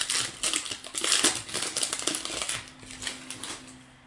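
Bowman baseball cards being handled in the hands, sliding and rubbing against one another in a run of quick papery swishes and crinkles that die away near the end.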